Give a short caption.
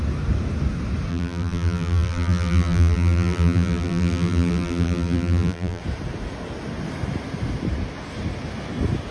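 Wind buffeting the microphone, a steady low rumble, over surf breaking on the shore.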